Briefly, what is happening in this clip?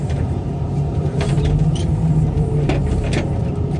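Engine of heavy car-crushing machinery running under load, its pitch repeatedly sagging and recovering as the machine is worked, with scattered knocks and clanks of metal.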